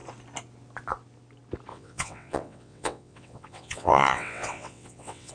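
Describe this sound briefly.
Close-miked chewing of white whelk meat: many small wet clicking and smacking mouth sounds.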